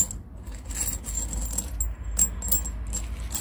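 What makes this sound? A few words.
metal figurines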